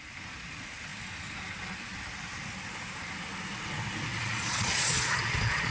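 Model train running along the track toward the microphone and past it, its wheels and motor making a rumbling hiss that grows louder and peaks with a brief sharp hiss about four and a half seconds in as the locomotive goes by.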